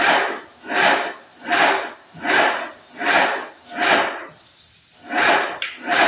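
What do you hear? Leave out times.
Graco airless paint sprayer spraying oil-based primer.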